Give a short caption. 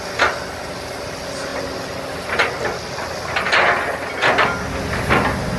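Hydraulic excavators, a Kobelco and a Hitachi, digging a trench: steady diesel engine drone with a wavering hydraulic whine, broken by frequent sharp clanks and knocks from the buckets and arms.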